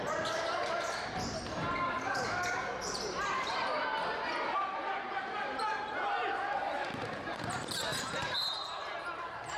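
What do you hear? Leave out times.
Basketball game sound in a gym: many voices from the crowd and players chattering and calling out throughout, with a basketball bouncing on the hardwood floor at intervals.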